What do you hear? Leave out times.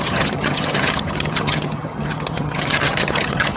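Thin plastic bag crinkling and rustling as it is handled and opened, in irregular crackly bursts.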